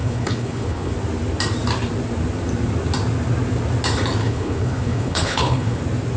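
A spoon stirring a wet salad of diced vegetables and yogurt in a ceramic bowl, clinking against the bowl about eight times at irregular intervals. A steady low hum runs underneath.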